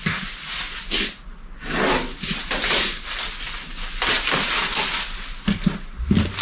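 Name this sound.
masking plastic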